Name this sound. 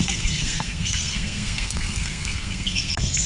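bird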